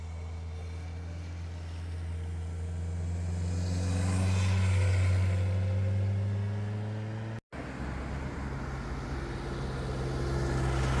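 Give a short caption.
Road vehicles passing one after another through a hairpin bend: motorcycle engines accelerating through the turn and a camper van going by, with a few abrupt cuts between passes.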